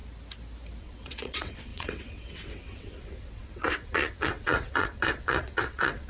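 A cat chewing and biting at a small plastic toy: a quick run of short crunchy clicks, about four a second, in the second half, after a single sharp click about one and a half seconds in.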